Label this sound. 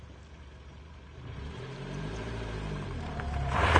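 off-road vehicle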